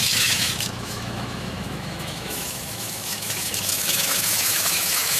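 Scallop shells clattering as they are set down on a tiled counter, then, from about two and a half seconds in, a steady stream of water from a hose running into a stainless steel colander while hands rub and rinse the shucked scallop meat.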